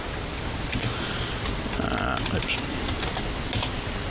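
Typing on a computer keyboard: scattered individual keystrokes entering a line of code.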